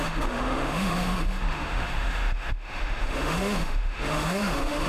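125cc two-stroke motocross bike engine running hard, its pitch rising and falling as the throttle is worked. There is a brief drop off the throttle about two and a half seconds in, then three quick revs up in the second half.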